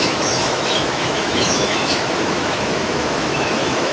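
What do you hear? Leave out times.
Outdoor woodland ambience: a steady hiss with many short, high bird chirps scattered throughout.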